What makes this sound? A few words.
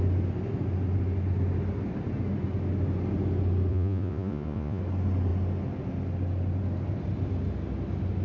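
machine hum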